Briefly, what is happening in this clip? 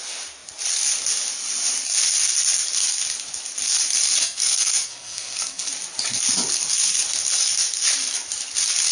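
Close-up chewing and mouth noises of someone eating a polvorón, a dry, crumbly shortbread.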